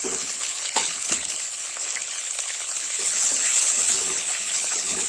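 Onions, green chillies and chopped tomatoes sizzling in hot oil in an iron kadhai, stirred and scraped with a wooden spatula. The sizzle grows louder about halfway through.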